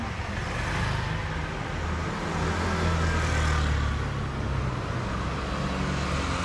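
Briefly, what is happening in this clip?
Street traffic, with several vehicles passing close by one after another over a steady rumble and tyre hiss.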